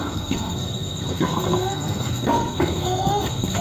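Crickets chirping steadily in the background, with a few sharp clicks of badminton rackets striking a shuttlecock, the loudest about two and a half seconds in.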